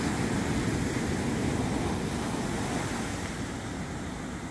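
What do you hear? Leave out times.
Ocean surf breaking on a sandy beach and washing up the shore in foam.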